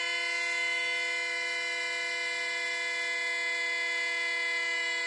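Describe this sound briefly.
Several small plastic toy horns taped into the neck of a big latex balloon, blowing together in a loud, steady, held chord as the air escapes through them.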